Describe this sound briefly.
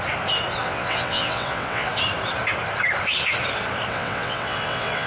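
Steady, high insect drone, typical of crickets or cicadas.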